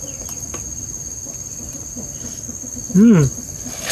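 Steady high-pitched drone of insects, crickets or cicadas, running throughout. About three seconds in there is a short, loud voice-like sound that rises and falls in pitch, and a brief rustle near the end.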